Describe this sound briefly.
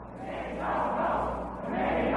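A large crowd of demonstrators yelling and shouting together.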